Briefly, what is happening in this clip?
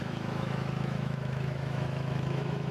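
Small petrol engine of a Muck-Truck wheeled mini dumper running steadily as the loaded dumper drives along, its note shifting briefly late on.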